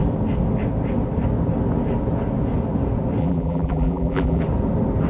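Parker 24C open-comb double-edge safety razor scraping through lathered neck stubble: a quick series of short, scratchy rasps, several a second, over a steady low background hum.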